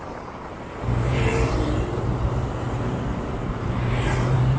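Road traffic heard from a motorcycle on the highway. About a second in, a vehicle engine's steady hum comes in loudly and holds an even pitch, with two short hissing surges over it.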